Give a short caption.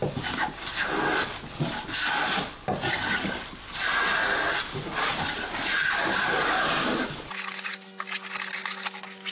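A hand plane shaving along the edge of a curved wooden handrail piece, in repeated scraping strokes.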